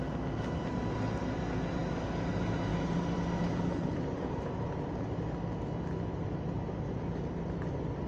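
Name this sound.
traffic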